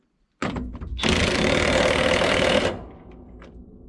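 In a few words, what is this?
impact wrench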